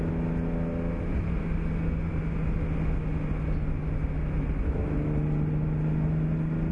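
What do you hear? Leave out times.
Maserati 3500 GT's 3.5-litre twin-cam straight-six pulling under acceleration, heard from inside the cabin.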